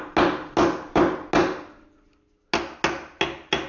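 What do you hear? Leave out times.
Brass hammer blows on a block of wood driving a tapered roller-bearing race into a Honda CT70 frame's steering head tube.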